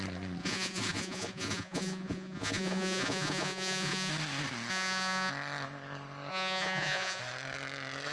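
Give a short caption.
Rally cars at full throttle passing on a stage, a Citroën C3 and an Opel Corsa among them. Their engines rev up and drop back sharply at each gear change, again and again.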